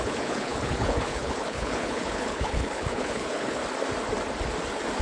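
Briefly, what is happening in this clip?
River rapids rushing steadily, a loud, even wash of water noise.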